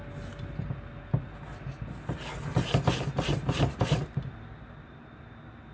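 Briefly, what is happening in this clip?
A utensil stirring and folding thick batter in a stainless steel bowl.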